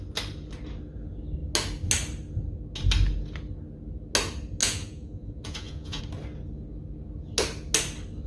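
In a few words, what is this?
torque wrench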